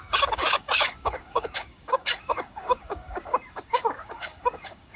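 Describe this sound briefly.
Chukar partridges calling.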